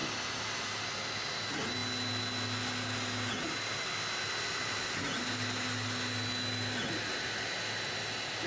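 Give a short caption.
FDM 3D printer running a print.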